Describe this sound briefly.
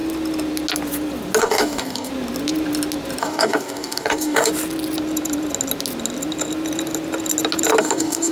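Scattered sharp clicks and knocks, some in quick pairs, as wooden joint parts and a metal bar clamp are handled during the glue-up of a mortise-and-tenon joint.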